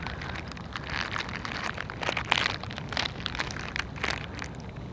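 Irregular rustling and crackling handling noise: the phone's microphone being rubbed and covered while the lens is blocked.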